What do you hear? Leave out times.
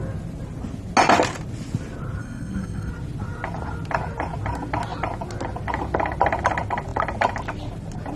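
A spoon stirring an egg into rice-flour batter in a mixing bowl.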